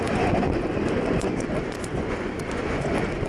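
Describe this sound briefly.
Skis scraping and sliding over packed snow on a downhill run, with wind rushing over the microphone.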